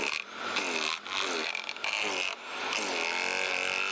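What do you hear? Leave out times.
Garden shredder chewing branches pushed into its hopper.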